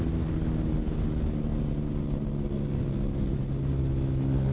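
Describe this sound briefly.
Motorcycle engine running at a steady cruise, heard from the rider's seat.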